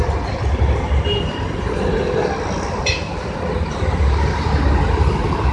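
Street traffic noise from a busy road: cars and auto-rickshaws passing in a steady hum, with a low uneven rumble underneath and one short sharp sound about three seconds in.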